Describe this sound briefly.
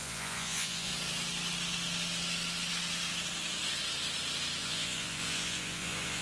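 Carpet-cleaning extraction wand being drawn over carpet under strong vacuum suction, a steady hissing rush of air over a low hum from the extractor.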